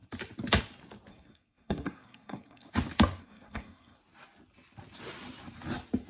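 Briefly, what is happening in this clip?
Scissors cutting through packing tape on a cardboard box and the flaps being pulled open: scratchy scraping and rustling of tape and cardboard, with a few sharp clicks.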